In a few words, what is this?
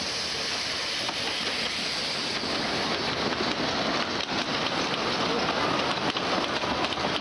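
steam train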